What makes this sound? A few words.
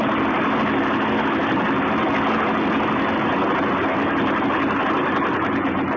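sewing machine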